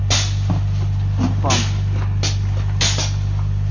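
Graco Reactor H-40 hydraulic spray-foam proportioner running: a steady low hum with short, sharp clicks at irregular intervals.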